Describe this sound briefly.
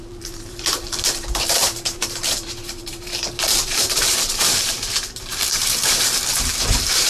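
A trading card box being unwrapped and opened by hand.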